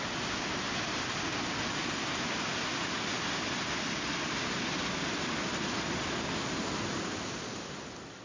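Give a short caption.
Ocean surf breaking and washing against rocky sea cliffs: a continuous rush of churning water that swells and eases with the waves.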